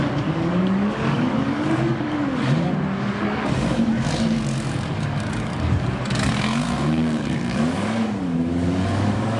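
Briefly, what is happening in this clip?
Dodge Viper 8.4-litre V10 engines idling with a steady low rumble.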